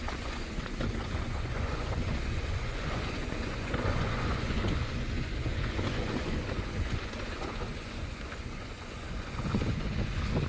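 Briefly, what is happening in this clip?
Wind rushing over the microphone of a camera on a mountain bike descending fast, mixed with the tyres running over dry dirt and the bike rattling.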